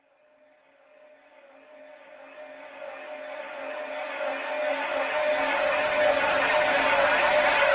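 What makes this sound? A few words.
music recording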